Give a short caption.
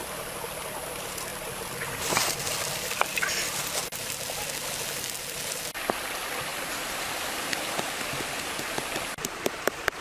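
A stream rushes steadily.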